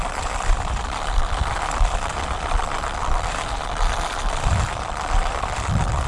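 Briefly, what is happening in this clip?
Hand-cranked shoulder-bag seed broadcaster being turned at a steady pace, its gears and spinner whirring and rattling as they throw sunflower seed. A few low thumps come and go underneath.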